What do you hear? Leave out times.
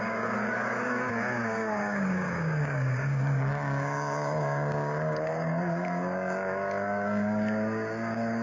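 Rally car engine running at high revs.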